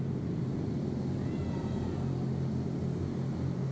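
A pack of quarter midget race cars with single-cylinder Briggs & Stratton Animal engines running flat out together, a steady engine drone. About one and a half seconds in, a brief high wavering whine rises and falls above the drone.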